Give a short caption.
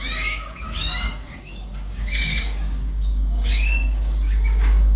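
Canaries chirping.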